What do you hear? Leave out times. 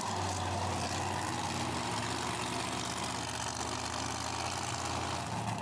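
Monster truck's engine revving hard.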